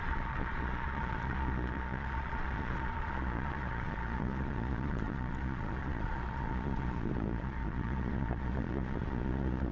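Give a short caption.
Steady wind rushing over the microphone of a track bicycle riding at speed, with a thin high whine running through it.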